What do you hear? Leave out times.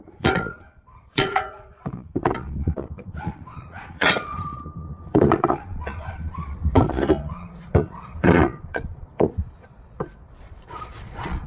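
Hammer blows on a steel socket, driving the old rubber bushings out of a 1997 Dodge Ram 3500 front lower control arm.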